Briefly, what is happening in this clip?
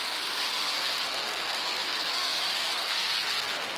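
Airflow rushing over a wing-mounted camera on an aircraft coming in to land, a loud, steady hiss.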